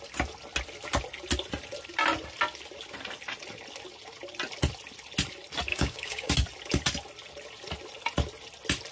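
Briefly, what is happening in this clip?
Machete blades chopping and splitting green bamboo into strips.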